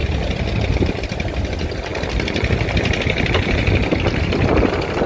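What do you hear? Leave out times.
Fishing-boat engines running as the boats move through the harbour: a steady, rapid chugging.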